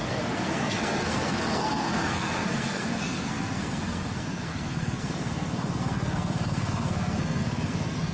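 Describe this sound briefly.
Road traffic.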